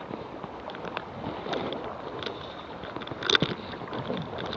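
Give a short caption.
River water running and lapping close to the microphone.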